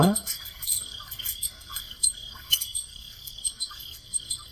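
Crickets chirping steadily in a high, even trill with rapid faint ticks. At the very start a brief voice slides quickly down in pitch.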